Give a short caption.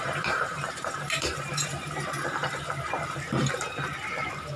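Steel ladle stirring prawn curry in a stainless steel pot, with several light clinks of metal on metal at irregular moments.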